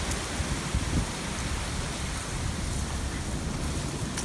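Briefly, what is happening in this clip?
Wind buffeting the phone's microphone, a steady low rumble, with a few faint clicks and rustles.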